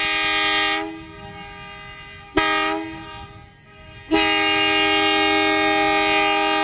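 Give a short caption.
Electric interurban car's horn sounding the grade-crossing signal: two long blasts, a short one.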